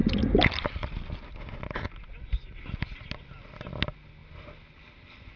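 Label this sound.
water splashing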